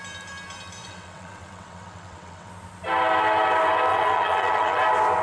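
Diesel freight locomotive's air horn sounding one long chord blast, starting suddenly about three seconds in, over the steady low rumble of the oncoming train.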